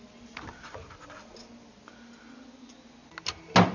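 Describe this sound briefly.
Ratchet wrench with an extension bar working on a Chevette's rear axle differential.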